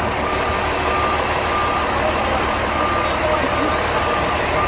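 A fire truck's reversing alarm beeping over and over above the steady rumble of its running engine, the sign that the truck is in reverse as it rolls backward.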